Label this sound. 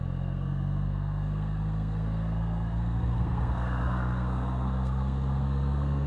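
motorcycle engine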